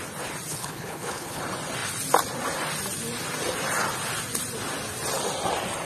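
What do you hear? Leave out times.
Wet gravelly concrete mix being squeezed by hand and dropped back into a plastic tub: gritty crunching and squelching of stones in cement slurry, swelling with each handful.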